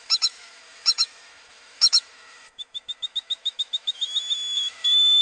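High-pitched animal chirps: a few short chirps, mostly in pairs, then a quick run of high peeps, about six a second, that grows louder and runs into a held high note near the end.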